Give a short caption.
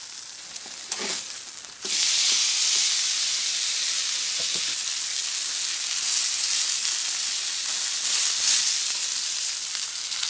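Thick beef steak frying on a hot flat griddle: a steady sizzle, with a few faint taps.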